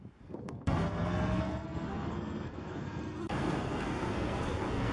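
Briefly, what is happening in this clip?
Road traffic on a busy multi-lane street: passing cars' engines and tyres, with some wind on the microphone.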